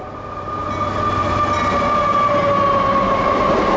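The lead pair of diesel locomotives on a CSX freight train, the first a GE AC44CW, passing close at speed. Engine and rail noise grow louder, with a high steady whine that slides slightly lower in pitch as the units go by.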